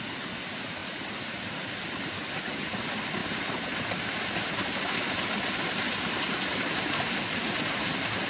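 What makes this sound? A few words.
rushing noise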